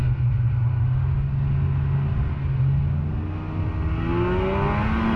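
Snowmobile engine running under way, easing off briefly about three and a half seconds in and then accelerating, its pitch rising.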